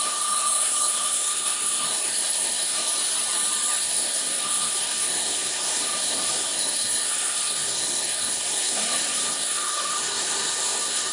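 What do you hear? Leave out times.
CNC router spindle running at speed with a steady high whine as its bit engraves grooves into MDF.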